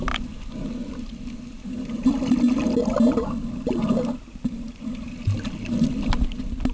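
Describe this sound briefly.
Muffled underwater sound picked up by a submerged camera.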